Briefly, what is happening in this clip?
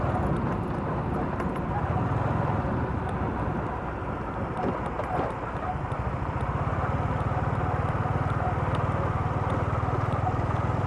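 Motorcycle engine running steadily while riding over a rough dirt track.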